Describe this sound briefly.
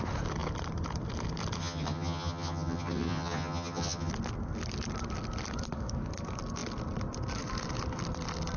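Wood bonfire crackling.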